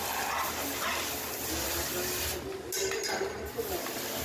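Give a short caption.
Scissors cutting into the plastic wrap on a cardboard parcel.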